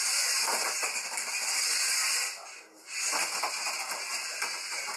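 Slot-car monster trucks running round a plastic slot-car track: a steady hissing, rattling run of small electric motors and pickups on the rails. It drops away briefly about three seconds in, then picks up again.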